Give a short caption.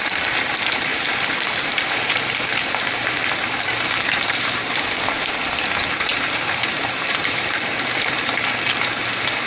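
Starch-battered pork loin pieces deep-frying in hot oil.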